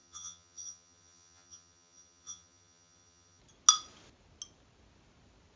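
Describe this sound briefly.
Marlborough crackle-glazed ceramic tiles pinging as their glaze cracks: sharp, high, glassy clinks at irregular intervals, like wind chimes.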